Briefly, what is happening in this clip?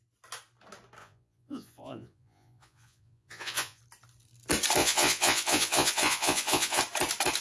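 HPA-powered Nerf blaster firing darts in full-auto bursts, its solenoid valve and pneumatic cylinder cycling with a rapid, even clatter of shots. There are three long bursts.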